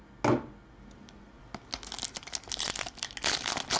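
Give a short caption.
Plastic wrapper of a hockey card pack torn open and crinkled by hand, with the cards handled and slid out.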